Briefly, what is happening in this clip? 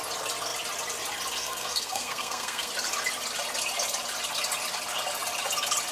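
Aquarium filter outflow pouring into the tank's water surface: a steady trickling, splashing run of water with many small drips and bubble pops.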